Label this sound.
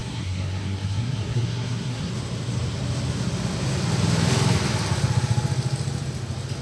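air compressor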